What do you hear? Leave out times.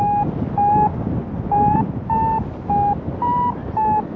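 Paragliding variometer beeping in rising air, the climb tone of the glider gaining height.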